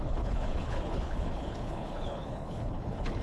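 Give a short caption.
Bicycle riding along an asphalt path.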